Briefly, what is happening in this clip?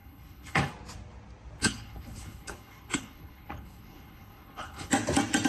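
Knocks and clicks of an 8-inch FloorCrafter drum floor sander being handled.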